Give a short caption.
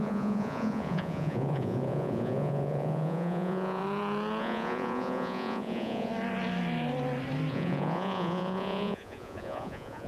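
Off-road race trucks' engines revving as a line of vehicles drives past one after another, the pitch climbing and falling again and again as they work through the gears.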